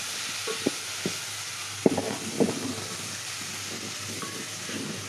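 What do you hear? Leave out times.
Sliced onions and garlic sizzling steadily in hot oil in a metal pot, with a spoon stirring and knocking against the pot's side several times.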